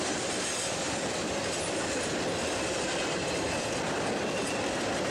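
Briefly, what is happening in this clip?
Intermodal freight train cars rolling past: a steady clatter and rumble of steel wheels on the rails, container well cars and trailer-carrying flatcars going by one after another.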